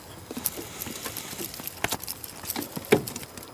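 Handling noise in a small aluminium fishing boat: irregular light taps and knocks, with the rustle of a work glove being pulled on.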